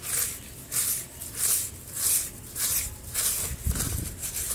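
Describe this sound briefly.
A hand pressing, squeezing and digging into damp brown sand in a plastic tub.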